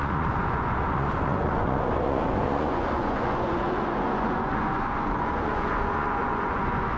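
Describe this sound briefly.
Wind rushing over a chest-mounted action camera's microphone and road noise from an electric scooter riding at speed, with a faint steady whine that drifts slightly in pitch.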